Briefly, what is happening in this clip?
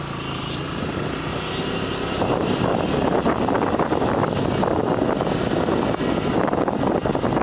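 Motorcycle engine running while riding over a rough dirt track.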